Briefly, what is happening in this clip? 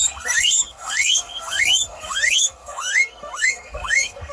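Guinea pig wheeking.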